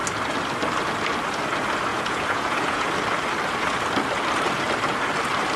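Steady rain falling, an even hiss of drops with a few sharper drop ticks.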